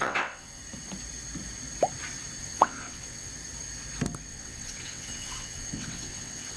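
Sugar water sloshing and plopping in a saucepan as it is stirred with a silicone spatula, with bay leaves, cinnamon sticks and cardamom pods in it. Two short rising plops come about one and a half and two and a half seconds in, and a light knock a little later.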